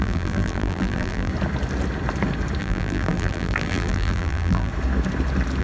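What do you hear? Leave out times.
Thick carrot-and-milk gajrela bubbling faintly as it simmers in a pan, with a wooden spatula stirring through it and a few light clicks against the pan, over a low steady hum.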